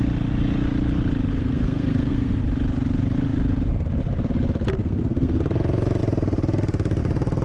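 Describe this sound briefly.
KTM dirt bike engine running with the rider aboard, its pitch rising and falling with the throttle.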